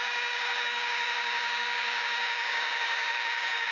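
Electric drill running at a steady speed with a constant whine, turning the oil pump of a rebuilt Studebaker 289 V8 through a shaft in the distributor hole to prime the engine's oil system under pressure.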